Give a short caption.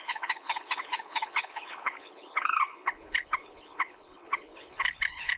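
Calls of rail-family waterbirds, purple swamphen and common moorhen, in a bird-lure recording: a steady run of short, sharp clucks and squawks.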